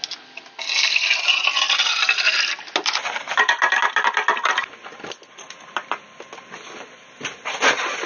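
Water poured into a tall plastic container holding white powder, then a metal spoon stirring fast and clinking against the container to mix the electrolysis solution. Scattered knocks of the container and wires being handled, and another short noisy stretch near the end.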